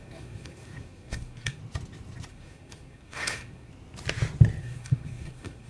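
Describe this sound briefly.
Clicks and small rattles of a suction-cup screen-separator tool as gloved hands turn its knob to tighten the pull on an iPhone's firmly glued display.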